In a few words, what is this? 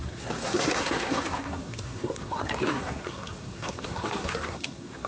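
kayak paddle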